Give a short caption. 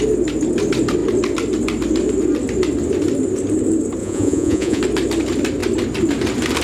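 A flock of domestic fancy pigeons cooing together in a continuous low chorus, with frequent wing flaps and flutters among the birds.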